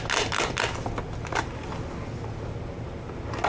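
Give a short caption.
Hard plastic toy accessories (a pink toy handbag and toy high-heeled shoes) clicking and tapping as hands handle them and set them down on a table. Several short clusters of sharp clicks.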